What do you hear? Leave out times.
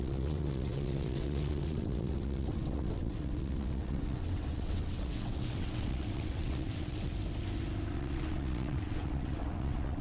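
Outboard motor of an inflatable dinghy running steadily under way, with wind buffeting the microphone and water rushing past.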